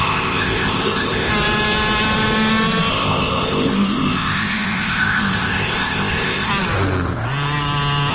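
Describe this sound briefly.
IAME KA100 100cc two-stroke kart engine at racing speed, heard from onboard the kart.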